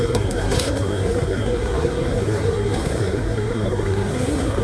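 A steady low hum, with a few faint clicks about a second in.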